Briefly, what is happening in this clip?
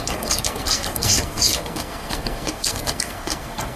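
Close-miked eating of instant laksa noodles with bok choy and bean sprouts: wet chewing, crunching of the greens and slurping of noodles.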